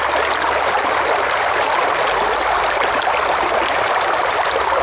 中路坑溪, 埔里鎮桃米里 - Stream
Stream
Zoom H2n MS+XY